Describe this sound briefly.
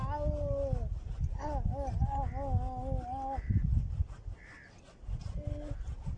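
An animal calling in long, drawn-out cries with a wavering pitch.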